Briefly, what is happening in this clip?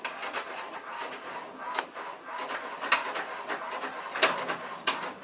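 Small home inkjet printer printing: a steady mechanical rasping whir from the carriage and paper feed, broken by scattered sharp clicks.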